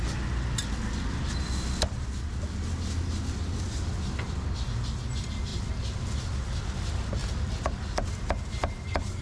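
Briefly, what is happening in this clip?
Heavy meat cleaver chopping roast pork belly and braised offal on a round wooden chopping block.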